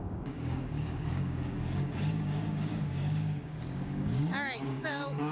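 A motor vehicle's engine running close by, steady at first and then rising in pitch about four and a half seconds in, with a brief voice over it.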